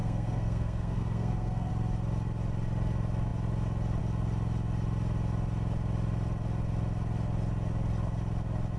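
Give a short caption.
Triumph Speed Twin 1200's 1200 cc parallel-twin engine, with its 270° crank, running through the stock exhaust at a steady engine speed, holding one pitch and one loudness throughout.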